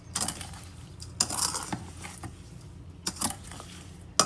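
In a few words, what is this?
spoon stirring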